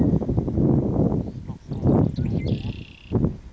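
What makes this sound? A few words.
wind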